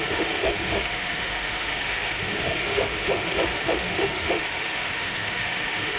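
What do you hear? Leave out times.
Small metal lathe running while a vervelle is cut from brass rod.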